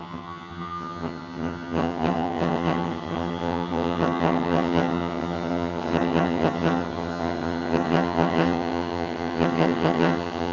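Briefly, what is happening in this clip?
New York City subway trains. One pulls away on a far track with a rising motor whine and its wheels clacking in regular pairs over the rail joints.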